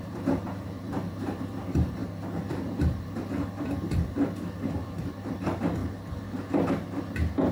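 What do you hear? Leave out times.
Beko WTK104121W front-loading washing machine on its Eco 40 wash: wet laundry tumbling in the slowly turning drum, with irregular thuds, clunks and splashes over a steady low motor hum.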